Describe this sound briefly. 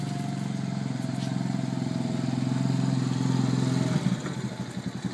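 Small engine of a ride-on vehicle pushing a homemade snowplow blade, running steadily and getting louder as it drives closer.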